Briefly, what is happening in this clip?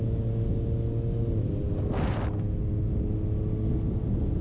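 Motorcycle engine pulling under way over steady wind and road noise, its pitch climbing slowly.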